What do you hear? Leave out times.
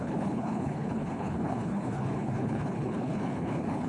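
Steady engine and airflow drone of a news aircraft in flight, heard from on board: an even, unbroken rushing noise.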